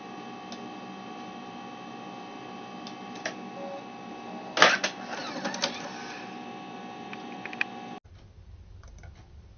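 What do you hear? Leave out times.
Steady hum with several held tones from a running Macintosh SE setup.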